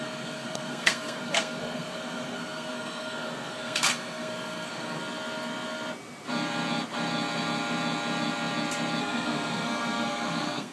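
A printer-scanner's motor running with a steady tone and a few sharp clicks. About five and a half seconds in it pauses briefly, then runs again louder at a different pitch, and stops near the end.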